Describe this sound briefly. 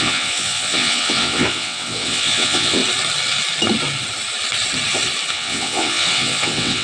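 Chopped green peppers, onion and tomato sizzling in oil in a metal wok. A slotted metal spatula stirs them, scraping and now and then clicking against the pan.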